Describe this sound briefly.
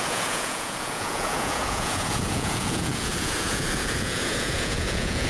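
Surf breaking and washing up a sandy beach, with wind buffeting the microphone.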